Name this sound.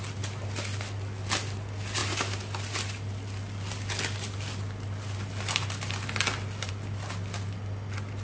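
cling film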